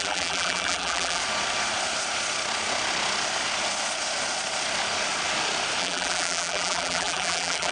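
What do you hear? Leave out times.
MD Explorer police helicopter's turbine engines and rotor running on the ground: a steady whine over a constant rush of noise.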